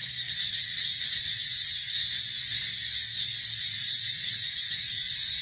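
Steady high-pitched insect chorus, an even buzzing hiss that never breaks.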